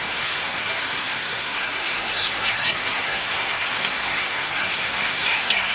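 Steady outdoor hiss with a few short, high chirping calls: one rising and falling chirp about two seconds in, then a quick run of about five chirps near the end.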